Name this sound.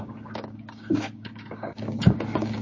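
boat deck handling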